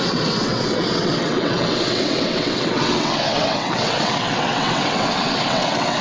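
Handheld gas blowtorch burning with a loud, steady hiss, shut off abruptly at the very end.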